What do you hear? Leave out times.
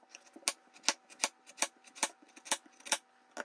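Chef's knife slicing a carrot into rounds on a plastic cutting board.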